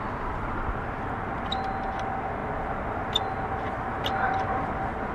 Pressing a doorbell
ringing a doorbell from the outside
bell, creaking, field-recording